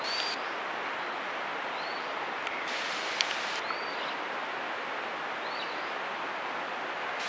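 Steady outdoor background hiss, with a bird repeating a short, high, arched chirp every second or two.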